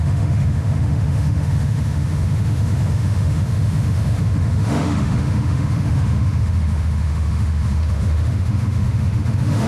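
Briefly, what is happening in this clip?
Oldsmobile Cutlass drag car's engine idling with a low rumble, blipped with about seven short revs.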